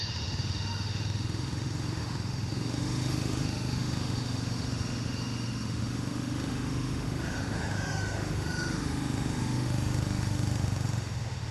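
A motor vehicle's engine rumble that swells and fades as it passes, with short faint bird calls about seven and a half seconds in.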